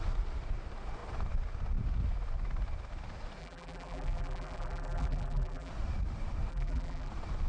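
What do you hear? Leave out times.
Aérospatiale SA330 Puma helicopter hovering low and close: loud, continuous rotor beat with a faint steady high whine from its twin turboshaft engines.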